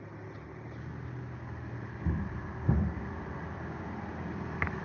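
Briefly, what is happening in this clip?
A motor vehicle's engine running and growing steadily louder as it approaches.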